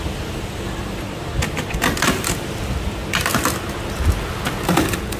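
Three quick, irregular clusters of light clicks and taps, hard objects knocking against each other.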